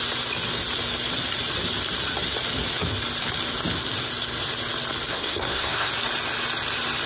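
Chicken leg quarters searing skin-down in bacon grease in a hot skillet: a steady sizzle with occasional pops of spitting fat.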